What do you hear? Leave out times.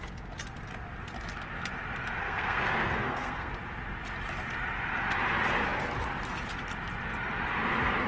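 A person chewing a banh mi with small crackles from the crusty baguette, over steady traffic noise that swells and fades several times as vehicles pass.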